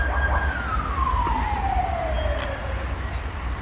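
Siren wail: one clear tone held high for about half a second, then falling steadily to a much lower pitch over the next two and a half seconds, over a steady low traffic rumble.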